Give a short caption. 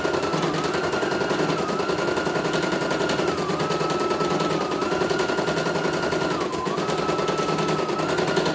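CNY E900 computerised embroidery machine stitching a design: a fast, even needle rattle over a motor whine.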